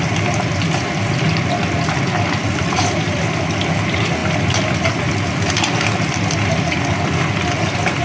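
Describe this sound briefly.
Chicken wings deep-frying in a pot of hot oil: a steady sizzle with scattered pops and crackles.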